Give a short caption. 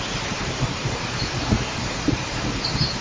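Steady hiss and low hum of an open microphone, with a computer mouse clicking now and then.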